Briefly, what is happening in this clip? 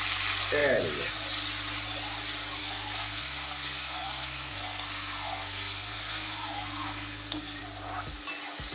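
Tomatoes and green chillies frying in hot oil in a pan, sizzling steadily, with a spoon stirring and scraping against the pan now and then.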